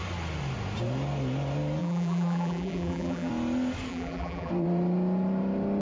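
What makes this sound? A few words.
race car engine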